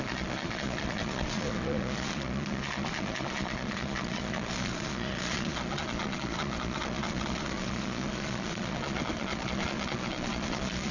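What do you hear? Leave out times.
A gold coin scraping the scratch-off coating from an instant lottery ticket: runs of quick, faint scratching strokes with short pauses between spots.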